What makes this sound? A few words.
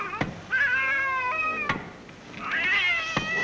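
cat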